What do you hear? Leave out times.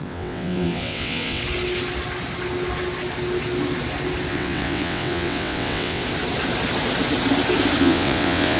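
Rubber-tyred Montreal metro train pulling out of the station and picking up speed, its rushing rolling noise growing steadily louder.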